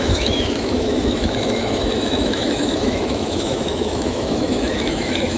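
Small live-steam garden-railway locomotive running with a train of freight wagons: the steady running noise of the engine and the wagon wheels on the rails.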